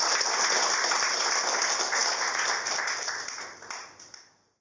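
A small audience applauding, a dense patter of many hands clapping that fades away in the last second or two.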